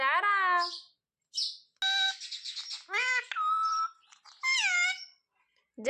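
Rose-ringed parakeet mimicking human speech, a word like "shri" at the start, followed by a string of short calls and squawks. The harshest, rasping squawk comes about two seconds in.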